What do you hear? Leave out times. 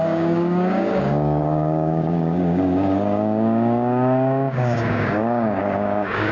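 Fiat Ritmo Abarth 130TC Group A-spec twin-cam four-cylinder on Weber twin-choke carburettors, with a fully open exhaust, accelerating hard away.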